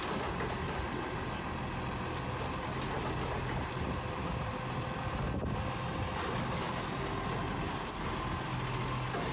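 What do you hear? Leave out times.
Iveco side-loader garbage truck running while its hydraulic arm lifts and empties wheelie bins.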